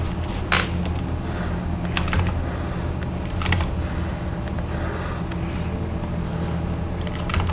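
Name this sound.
computer keyboard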